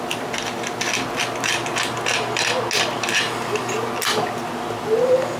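Plastic camera bike-mount parts being handled and adjusted, a string of irregular small clicks with one sharper click about four seconds in.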